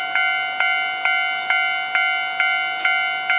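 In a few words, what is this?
crossing bell and train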